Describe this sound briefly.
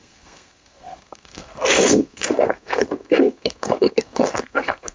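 Close-miked eating of instant black-bean-sauce (jjajang) noodles.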